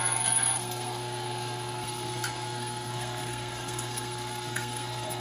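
MEAT! Your Maker electric meat grinder running under load with a steady, low motor hum, grinding cooked beef brisket.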